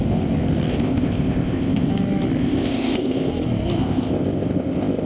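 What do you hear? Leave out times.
Motocross bike engine in a 450-class race, heard close up from the bike itself, revving up and falling back over and over as the rider accelerates, shifts and brakes around the dirt track.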